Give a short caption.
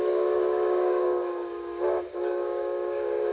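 Steam whistle of a Shay steam locomotive blowing a series of blasts.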